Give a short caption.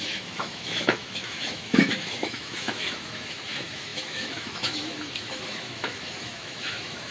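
Hand mixing rice and small-snail curry on a steel plate: soft wet squishing with many scattered light clicks and taps against the plate, a few a little louder.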